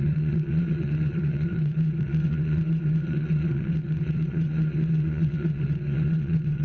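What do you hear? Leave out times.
Steady travel noise from a camera moving along a road: a constant low drone with wind and road rumble that does not change in pitch or loudness.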